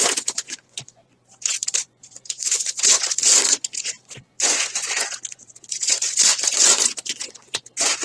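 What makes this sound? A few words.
card pack wrapper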